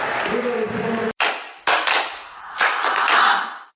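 Basketball arena crowd noise, cut off about a second in by a short logo sting: a handful of sharp, ringing hits, each dying away, that fade out near the end.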